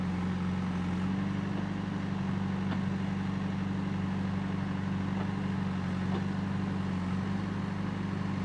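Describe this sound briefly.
JCB backhoe loader's diesel engine running steadily while the backhoe arm digs and loads soil.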